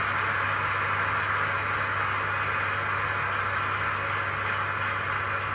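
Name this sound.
applause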